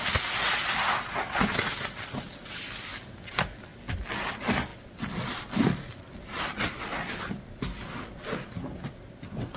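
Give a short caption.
Thick soapy lather being squeezed and worked by hand.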